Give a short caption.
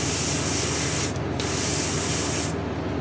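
An airbrush spraying paint.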